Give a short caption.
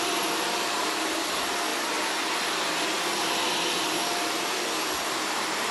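Upright vacuum cleaner running steadily as it is pushed back and forth over carpet, its motor giving a constant whine.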